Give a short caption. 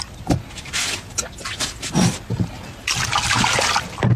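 Water splashing and sloshing in a bowl as hands rub and turn whole tomatoes to wash them, with irregular drips as the wet tomatoes are lifted from one bowl into another.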